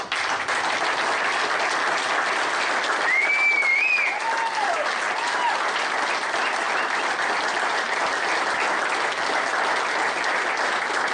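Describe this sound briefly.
A crowd applauding.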